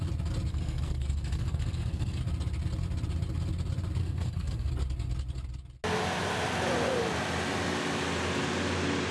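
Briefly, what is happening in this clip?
Mega truck's engine under load during a sled pull, heard as a heavy, muffled rumble with wind buffeting through a camera mounted on the hood.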